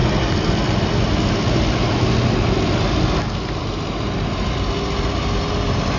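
Farm tractor engines running steadily at the pull track, with a low, constant rumble and no revving.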